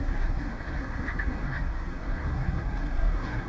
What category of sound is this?
Soundscapes > Nature